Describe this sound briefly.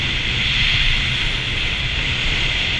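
Wind buffeting a helmet-mounted action camera's microphone while skiing down a groomed piste, with the edges scraping on hard-packed snow.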